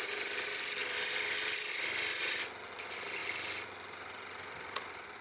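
A turning tool cutting a spinning walnut spindle on a wood lathe: a steady hiss of shavings peeling off, which stops about two and a half seconds in as the tool comes off the wood. A short, lighter cut follows, then only a faint steady background with a single click near the end.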